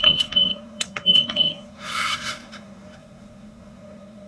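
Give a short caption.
AWithZ handheld battery spot welder firing onto metal connection strips on 18650 cells: each weld is a sharp snap with a short high beep.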